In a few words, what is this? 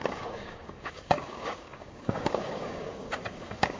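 tennis racket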